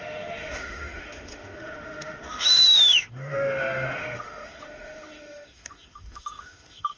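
Sheep bleating: two long, wavering bleats. Between them comes a brief, very loud high-pitched sound that falls in pitch.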